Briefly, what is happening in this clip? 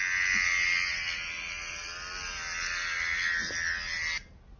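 Buzz of an electric hair clipper played from a phone's clipper app through the phone's speaker.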